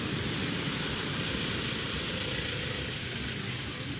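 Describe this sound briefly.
Steady rushing outdoor noise, an even hiss with no distinct calls or knocks in it.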